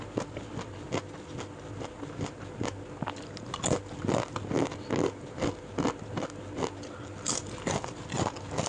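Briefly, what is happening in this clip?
A person chewing and crunching mouthfuls of food close to a lapel microphone: a run of short, wet clicks and crunches.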